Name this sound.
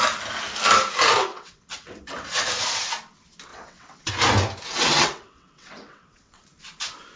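plastering trowel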